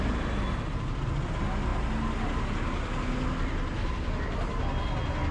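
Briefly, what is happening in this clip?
Rear-mounted engine of an Ashok Leyland BS-6 low-floor city bus idling steadily, a constant low rumble.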